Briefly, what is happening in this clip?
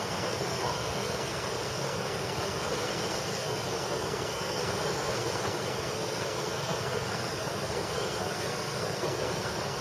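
Kominato Railway KiHa 200 diesel railcar running along single track, heard from inside the driver's cab as a steady mix of engine and wheels on rail.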